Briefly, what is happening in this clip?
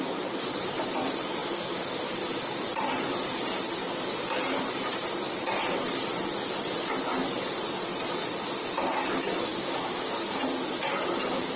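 Chakli deep-frying in hot oil in a pan with a steady sizzle.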